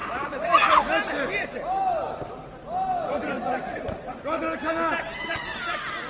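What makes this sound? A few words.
shouting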